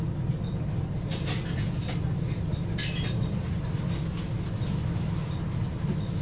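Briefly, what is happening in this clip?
Diesel engine of a Wright Axcess Floline single-decker bus idling while the bus stands still, heard from inside the saloon as a steady low rumble.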